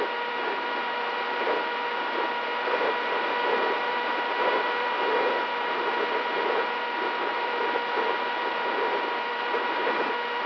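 Brushless motor and propeller of a small electric FPV flying wing in flight, heard through the onboard camera's microphone: a steady whine at an even throttle, with uneven rushing and buffeting from wind and airframe vibration.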